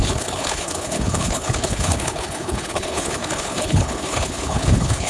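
Pedal-powered bicycle blender running: the spinning rear wheel drives the blender blades, a steady mechanical whir with a few irregular low thumps.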